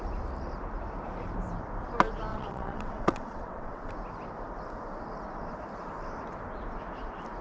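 Low steady outdoor rumble on the microphone, broken by two sharp clicks a little over a second apart, about one and a half and two and a half seconds in. The first click rings briefly.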